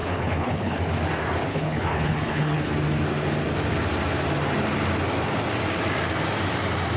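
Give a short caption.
Aircraft engines running loud and steady.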